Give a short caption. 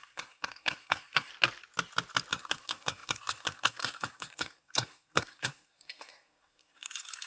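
Mud-caked toy model Jeep scraped back and forth along an old rubber tyre.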